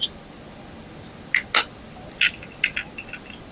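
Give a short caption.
Plastic parts of a Transformers Motormaster action figure clicking and snapping as it is handled and transformed, in scattered sharp clicks.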